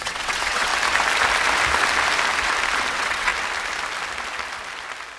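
Audience applause: clapping breaks out, swells within about a second, holds steady, then fades away near the end.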